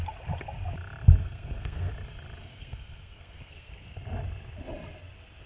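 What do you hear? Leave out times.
Muffled underwater sound picked up through a GoPro Hero 3+ waterproof housing: water moving around the swimming diver, with a series of low thumps.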